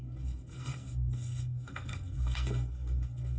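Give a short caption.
Handling noise as fabric is pulled and smoothed down over a plastic bottle: soft rubbing, with a few brief rubs or light knocks and a steady low rumble underneath.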